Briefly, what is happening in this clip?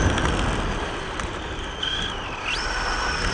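Team Associated RC18T2 electric RC truck's motor and gears whining, heard from a camera mounted on the truck, the pitch rising and falling with the throttle over a rumble and rattle of tyres on pavement.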